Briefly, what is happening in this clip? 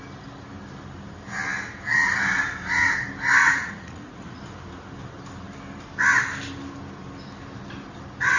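Crows cawing: single caws and short runs of several in quick succession.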